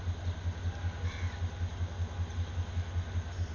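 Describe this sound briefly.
Diesel locomotive engine idling.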